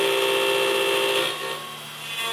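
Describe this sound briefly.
Mini CNC router with an 800 W spindle milling an aluminium workpiece turned on its four-jaw chuck rotary axis.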